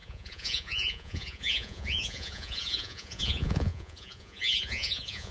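Budgerigars chattering with quick, repeated short chirps and squawks. A dull low bump about three and a half seconds in.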